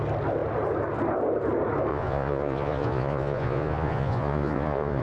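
Lockheed Martin F-35A Lightning II's single F135 turbofan, a steady loud jet roar as the fighter flies past, with a steady low hum underneath.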